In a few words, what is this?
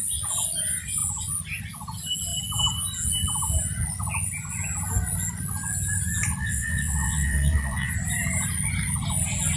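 bird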